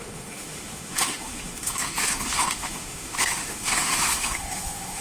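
Water splashing and trickling in a run of short, irregular bursts, starting about a second in.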